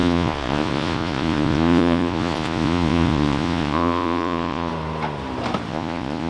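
Off-road vehicle's engine revving up and down over and over as it crawls a rocky trail, the pitch rising and falling about once a second, with tyre and gravel noise beneath and a brief higher whine about four seconds in.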